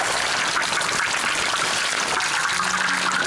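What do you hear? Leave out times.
A whole fish sizzling and crackling steadily in hot oil in a large iron wok as oil is ladled over it.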